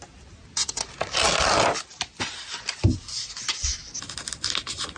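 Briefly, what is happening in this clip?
Cream lined paper being torn by hand in several slow rips.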